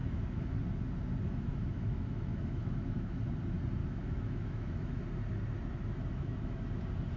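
Steady cabin noise of a running truck: a low rumble with an even hiss above it, unchanged throughout.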